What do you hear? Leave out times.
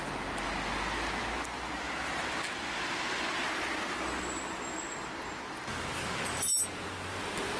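City street traffic: cars and other motor vehicles passing on the road, a continuous rumble whose low end rises and falls as vehicles go by.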